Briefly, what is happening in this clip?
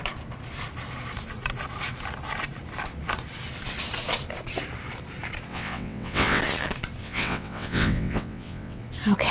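Cut cardstock pieces being peeled off an adhesive cutting mat and pried loose with a spatula tool: small crackles, scrapes and paper rustling.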